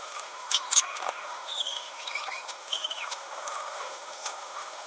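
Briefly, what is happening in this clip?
Methi muthia deep-frying in hot oil.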